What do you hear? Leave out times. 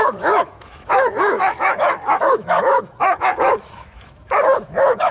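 A husky barking and yowling in rapid strings of short, bending calls, in several bursts with brief pauses between them.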